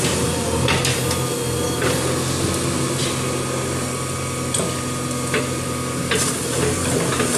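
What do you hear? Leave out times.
JCB backhoe loader's diesel engine running steadily while the backhoe arm digs in wet mud.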